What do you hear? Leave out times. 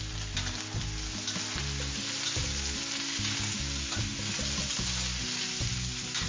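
Chopped celery and garlic sizzling in hot oil in a wok as they are stir-fried, with a steady hiss and frequent short clicks and scrapes of the utensil against the pan.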